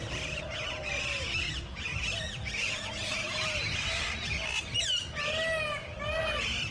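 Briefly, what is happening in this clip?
A mix of birds calling and squawking over one another.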